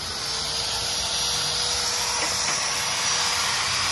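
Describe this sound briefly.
Handheld angle grinder with a sanding disc running continuously against an alloy wheel rim, a steady abrasive rasp with a whine that wavers in pitch as the tool is worked.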